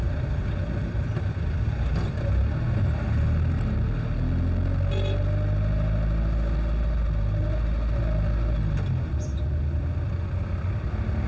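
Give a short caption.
Jeepney engine running as the vehicle drives, its pitch shifting up and down with the revs over steady road noise, heard from inside the cab.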